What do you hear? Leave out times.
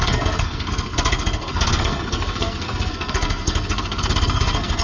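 Swaraj 744 XT tractor's three-cylinder diesel engine working under load as the tractor tries to drive out of soft sand with its wheels dug in. The engine is uneven.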